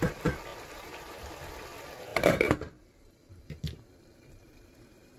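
Tomato sauce bubbling and steaming in a stainless steel saucepan, with two knocks of a wooden spoon against the pot about half a second in. About two and a half seconds in, a glass lid is set on with a clatter, a few small clicks follow, and the bubbling becomes much quieter under the lid.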